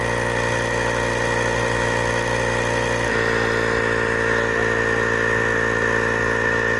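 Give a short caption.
HART 20V cordless portable tyre inflator running steadily, pumping air into a freshly plugged van tyre from about 16 psi toward 36 psi, with a steady high whine over its motor buzz.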